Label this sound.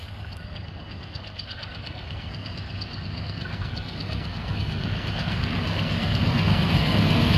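train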